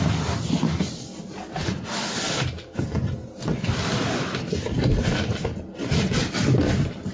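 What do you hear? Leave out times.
Cardboard box and packaging being handled by hand during an unboxing: irregular rubbing, sliding and rustling with scattered clicks and knocks.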